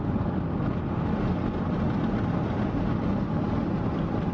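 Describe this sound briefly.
Steady road and tyre noise inside a Honda car cruising at about 45 mph.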